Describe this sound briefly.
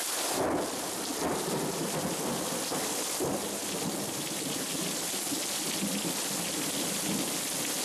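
Heavy rain pouring steadily.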